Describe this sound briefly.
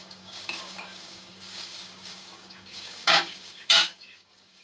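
Metal ladle stirring boiled kidney beans in water in an aluminium pot, with light clinks against the metal. Three loud clanks of metal on metal follow.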